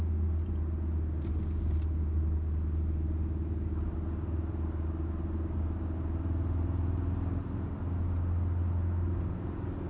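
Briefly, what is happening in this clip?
Ford Focus RS cruising at about 50 mph, heard from inside the cabin.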